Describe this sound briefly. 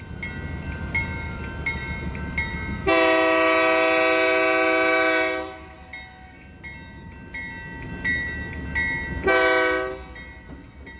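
BNSF GE Dash 9 diesel locomotive's Nathan K3LA three-chime air horn blowing the grade-crossing signal: two long blasts.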